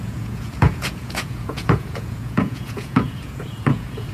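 A basketball bouncing on an asphalt driveway, dribbled: seven sharp bounces, the first few unevenly spaced, then a steady rhythm of about one and a half bounces a second.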